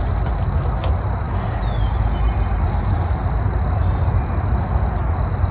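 Steady high-pitched insect chorus, over a low background hum.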